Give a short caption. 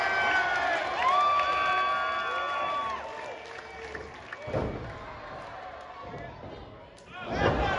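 Pro wrestling ring: crowd shouting with long drawn-out calls.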